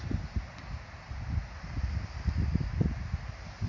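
Wind buffeting a phone's microphone in uneven gusts, a low rumble that rises and falls over a faint outdoor hiss.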